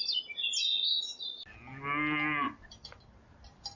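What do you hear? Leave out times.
Small birds chirping in quick, high bursts for about the first two-thirds.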